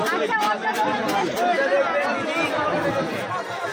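Several people chattering at once, their voices overlapping in a busy crowd.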